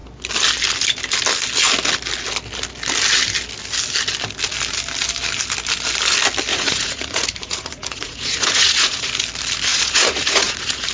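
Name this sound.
card pack wrapper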